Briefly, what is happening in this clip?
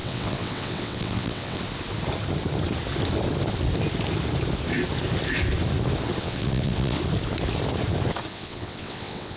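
Wind gusting and buffeting the microphone.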